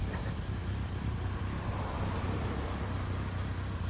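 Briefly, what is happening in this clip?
Motorcycle engines idling steadily.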